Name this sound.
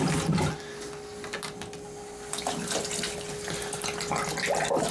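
water splashing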